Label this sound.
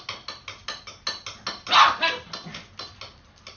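dog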